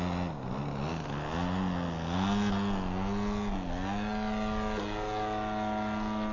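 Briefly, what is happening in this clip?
3D aerobatic RC model airplane's motor and propeller, hanging on the prop: the pitch swoops up and down in quick throttle bursts again and again to hold the hover.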